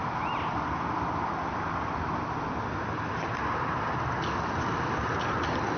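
Steady rush of distant road traffic, slowly growing louder, with a short faint chirp about half a second in and a few faint clicks in the second half.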